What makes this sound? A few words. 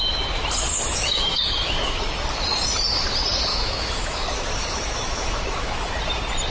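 bird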